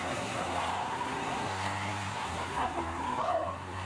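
Street noise with a vehicle engine running as a steady low hum, and people's voices calling out in the background.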